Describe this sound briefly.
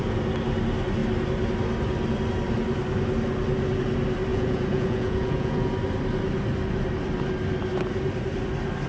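Steady machinery drone with a faint steady hum in it, holding at one level throughout.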